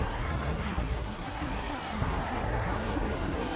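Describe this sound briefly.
Sea waves washing onto a beach, steady surf noise, with wind rumbling on the microphone.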